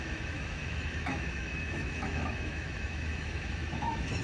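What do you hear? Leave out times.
Freight cars of a slow train rolling over a grade crossing: low wheel rumble with steady squealing from the wheels and a few scattered clanks.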